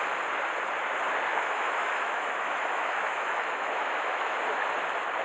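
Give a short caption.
Sea surf washing against a rocky shore, a steady hiss of moving water.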